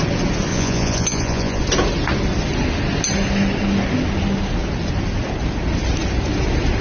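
A few sharp metallic clinks of a spatula and skewer striking a large flat iron griddle, the sharpest about three seconds in, over a steady background rumble.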